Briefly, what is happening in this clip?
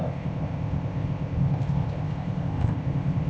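Steady low background hum.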